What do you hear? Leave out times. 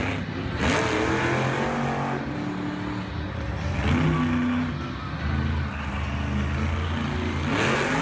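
Grave Digger monster truck's supercharged V8 engine revving hard, over and over. The pitch climbs and drops as the throttle is stabbed and released.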